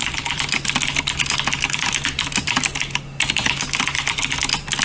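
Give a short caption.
Fast, continuous typing on an iKBC CD87 tenkeyless mechanical keyboard with Cherry MX Blue switches: a dense run of sharp key clicks.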